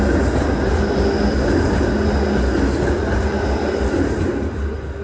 Sound effects > Vehicles
tram sunny 09
motor, sunny, tram